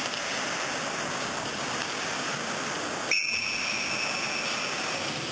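Loud, steady rink noise from a camcorder microphone, with a referee's whistle blown about three seconds in, one clear held note that fades out, signalling a stoppage of play. The sound cuts off abruptly near the end.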